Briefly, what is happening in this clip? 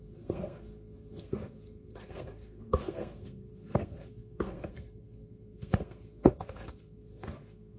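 Potato masher working boiled potatoes in a stainless steel bowl.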